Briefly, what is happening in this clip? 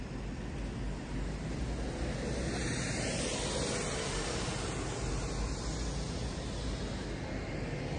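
City street traffic: a steady low rumble of passing vehicles, with faint voices around.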